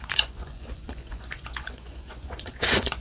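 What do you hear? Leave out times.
A person chewing rose tteokbokki and noodles: a steady run of small wet chewing clicks and bites.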